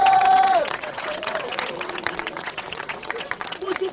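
A long held shout that breaks off just under a second in, then a crowd applauding and clapping with scattered voices.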